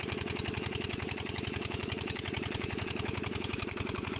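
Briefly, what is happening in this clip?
Single-cylinder diesel pumpset engine being started: a few slow, uneven knocks that quicken.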